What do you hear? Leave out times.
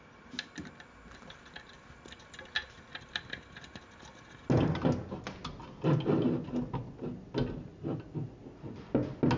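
Hand disassembly of a Briggs & Stratton 5 HP flathead engine: scattered metallic clicks, clinks and knocks of parts and a screwdriver.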